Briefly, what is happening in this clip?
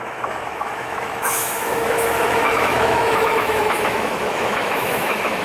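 An EMD GT42ACL diesel-electric locomotive and its LHB passenger coaches passing at speed.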